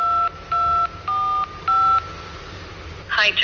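Four telephone keypad touch-tones (DTMF) as a four-digit PIN is keyed into a phone call, each beep short and evenly spaced, the first two the same pitch.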